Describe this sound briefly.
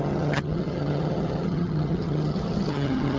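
Motorcycle engine running at a steady pitch while riding.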